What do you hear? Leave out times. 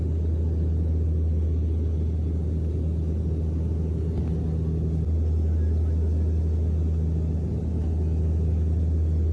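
Steady low rumble of a vehicle in motion, heard from inside it, with a constant deep drone.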